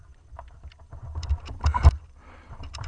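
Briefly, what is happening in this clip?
Handling noise as a scoped air rifle is moved and brought back onto the target.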